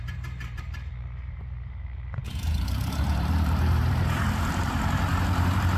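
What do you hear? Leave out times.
Single-engine light aircraft's piston engine running at low power as the plane taxis, a steady low drone.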